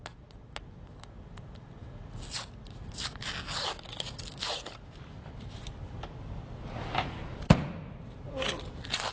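Paper wrapper tearing and scraping as it is peeled off a cardboard tube of refrigerated biscuits, then one sharp pop about seven and a half seconds in as the pressurized tube bursts open.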